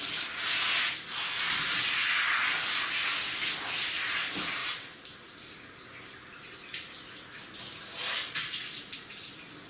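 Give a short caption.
Handheld shower head spraying water onto a Shetland Sheepdog's coat as a steady hiss.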